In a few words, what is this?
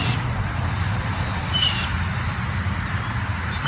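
bird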